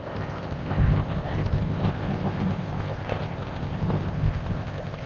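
Steady low hum from a small fishing boat, with water trickling and lapping around the hull.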